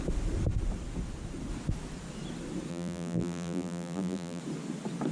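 A few dull, low thumps over a faint steady background, the sharpest three spaced about a second and a half apart.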